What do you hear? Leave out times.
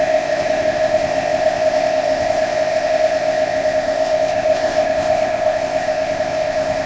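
Electric pressure washer running: a steady high whine over the hiss of the water jet.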